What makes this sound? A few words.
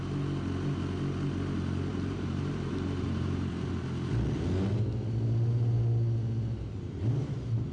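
motorcycle engine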